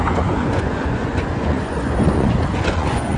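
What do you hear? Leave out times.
Wind rumbling on the microphone over city street traffic noise while riding an e-bike along the road.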